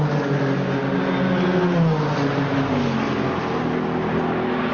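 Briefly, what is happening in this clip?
Racing car engines passing on the circuit, with the engine note dropping in pitch as each car goes by, several in turn.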